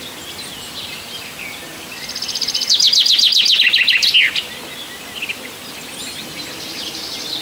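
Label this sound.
songbird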